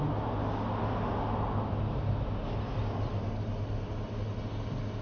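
Fuel dispenser pump running steadily while gasoline is pumped into a portable fuel can, a constant low mechanical hum.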